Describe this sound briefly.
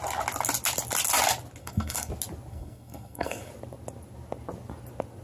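Toy packaging crinkling and rustling as a Hatchimals surprise pack is opened by hand and its small eggs are taken out.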